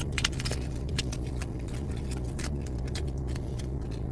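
Crackles and clicks of a plastic foil blind-bag packet being handled, a quick cluster at first and then scattered ones every second or so, over the car's steady low hum.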